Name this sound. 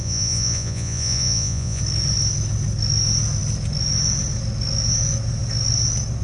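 insect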